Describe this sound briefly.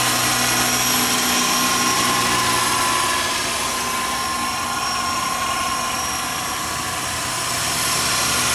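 Electric radio-controlled model helicopter (Walkera Lama 400 with an EC135 scale body) in flight: a steady high electric-motor whine over the rotor whir.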